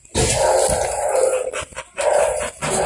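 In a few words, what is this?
dog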